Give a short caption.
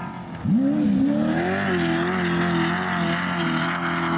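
Off-road desert race buggy's engine running at high revs.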